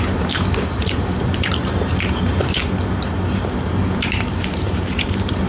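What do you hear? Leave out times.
Close-miked biting and chewing of fried samosas, the crisp pastry crunching in short, irregular crackles over a steady low hum.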